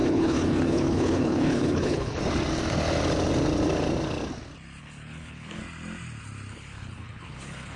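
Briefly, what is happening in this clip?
Small ATV engines revving and pulling over rough ground, rising and falling in pitch.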